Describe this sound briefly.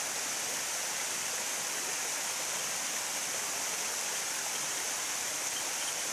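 Water spilling in a sheet over a concrete erosion-control (sabo) dam into the pool below: a steady, even, hissy rush.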